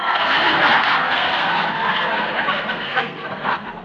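Studio audience laughing, a dense wash of many voices that thins out just before the end.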